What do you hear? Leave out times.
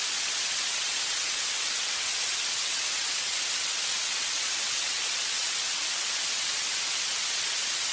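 Steady, even hiss of static, brightest in the high end, with no other sound over it.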